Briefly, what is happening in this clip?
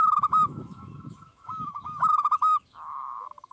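Zebra dove (perkutut) cooing.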